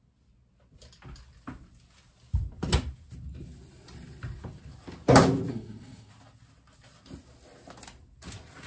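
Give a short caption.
Scattered knocks, bumps and rustling as a clothes dryer is handled behind the machine and its power cord is unplugged.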